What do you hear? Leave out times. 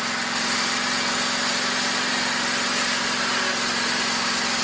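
Husqvarna YTH2448 riding mower engine running just after a cold start on choke and part throttle.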